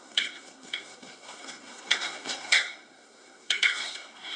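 A steel knife and fork clinking and scraping against a china plate while slicing through a cooked steak: about half a dozen short, sharp clicks and scrapes.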